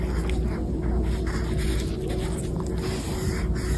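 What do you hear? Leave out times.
Steady low room hum with small handling noises on a table.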